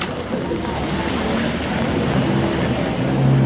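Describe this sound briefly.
Busy street ambience: a steady rush of traffic noise.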